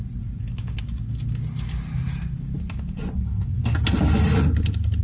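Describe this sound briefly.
White pet hamster nibbling a fresh cabbage leaf: small, irregular crisp crunching clicks.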